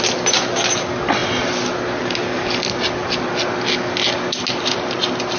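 Loose suspension bolts and nuts clinking together in the hand as they are sorted, a string of light, irregular metallic clicks.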